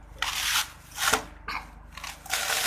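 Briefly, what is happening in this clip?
Coconut husk being torn off with the teeth: crunching and ripping of the tough husk fibre in several short bursts.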